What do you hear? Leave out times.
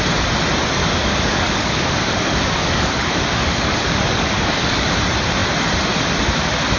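Roar of a large waterfall.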